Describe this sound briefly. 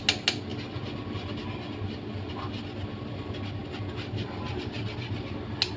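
A metal spoon and fingers scraping flour through a wire-mesh sieve: a steady fine rasping.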